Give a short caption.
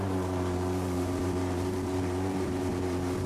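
Outboard motor running steadily at constant speed, driving an inflatable PVC boat across the water.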